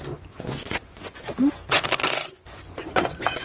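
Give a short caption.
Socket ratchet clicking in short spurts, with metal tool clinks, as intake manifold bolts and stud nuts are loosened on an engine that is not running.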